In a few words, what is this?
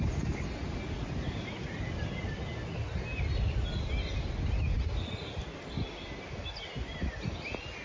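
wind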